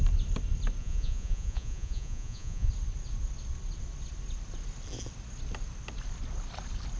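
Outdoor ambience on a kayak: a steady low rumble of wind on the microphone, with faint scattered ticks as a spinning reel is cranked and a thin steady high whine in the background.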